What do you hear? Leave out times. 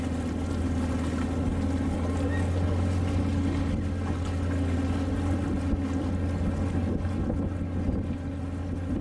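Motor launch's engine running steadily at cruising speed, a constant low drone.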